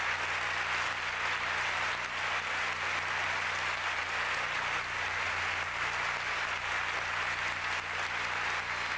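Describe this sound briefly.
Large concert audience applauding steadily in a long, unbroken ovation.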